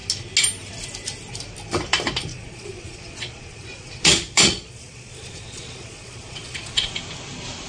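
Light metallic clicks and clinks as the kick-start shaft and its coiled return spring are worked into a Yamaha RX135 two-stroke crankcase by hand. The spring's end is levered into place. The two loudest clicks come close together about halfway through, with scattered smaller ones before and after.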